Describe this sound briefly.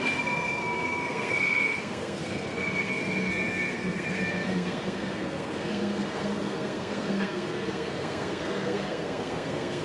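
Freight train of covered hopper cars rolling past close by on a curve: a steady loud rumble of wheels on rail.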